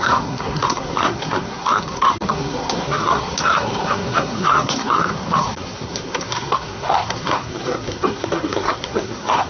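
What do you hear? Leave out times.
A person chewing and biting chalk coated in wet paste, close to the microphone: irregular sharp crunches, at times several in quick succession.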